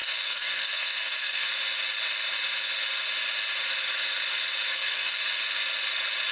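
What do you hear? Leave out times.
Wood lathe running, with a hand-held turning tool cutting a spinning wooden spindle: a steady mechanical whine and scraping hiss.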